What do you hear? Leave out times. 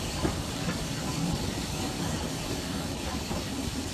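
Steam train running slowly into a station, its wheels rumbling and clattering over the rail joints, with a hiss of steam.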